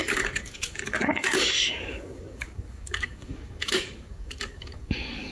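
Magna-Tiles, plastic magnetic building tiles, clicking and clacking as they are handled and snapped into place, in scattered clusters of sharp clicks.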